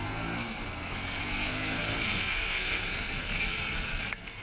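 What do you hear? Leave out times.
Motorcycle engine revving and running under wind noise.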